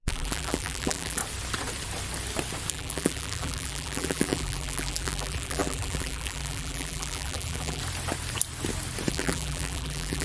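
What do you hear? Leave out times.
Steady rain, with many individual drop hits heard separately.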